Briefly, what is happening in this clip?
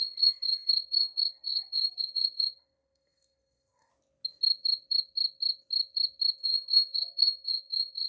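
Cricket chirping in a fast, even train of high-pitched pulses.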